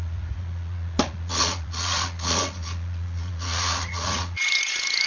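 A handsaw cutting through a log of firewood in quick back-and-forth strokes, two or three a second. A little over four seconds in, it gives way abruptly to the hiss and crackle of a wood fire burning in a barbecue trough, with a thin steady whistle.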